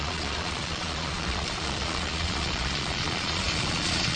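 Heavy rain falling steadily, with a low rumble beneath it.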